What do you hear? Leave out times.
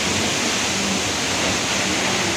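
Steady rushing noise of falling water, even and unbroken throughout.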